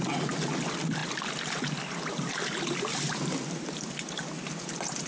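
Shallow pond water sloshing and dripping as a round mesh dip net is worked through it and lifted out, with a few small splashes.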